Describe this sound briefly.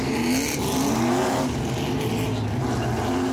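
A pack of street stock race cars running on the track. Several engine notes rise again and again as the cars accelerate past.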